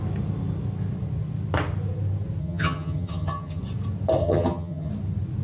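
A few light clicks and knocks of things being handled on a kitchen counter, the loudest a sharp knock a little past three and a half seconds in, over a steady low hum.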